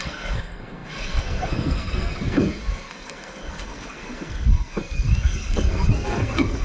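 Water lapping and knocking against a small fishing boat's hull: an uneven low rumble that dips quieter midway, with a few light clicks.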